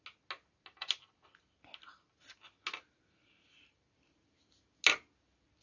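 Soft nail dust brush swept over a plastic nail tip in a run of short, quick strokes, brushing off filing dust. Near the end comes one louder, sharper tap.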